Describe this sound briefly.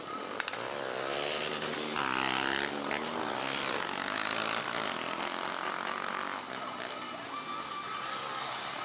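Yamaha FZ single-cylinder motorcycle engines revving during wheelie stunts, the pitch rising and falling again and again.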